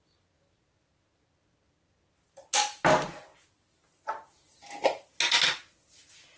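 A few sharp clinks and knocks of dishes and utensils, the loudest about two and a half seconds in.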